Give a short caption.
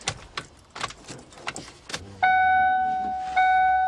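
Car keys jangling and clicking at the ignition.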